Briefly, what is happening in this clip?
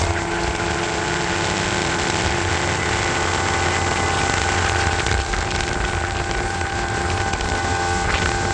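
Speedboat's outboard motor running steadily at planing speed while towing a water skier, over the rush of water along the hull and wind. The engine note holds one even pitch throughout.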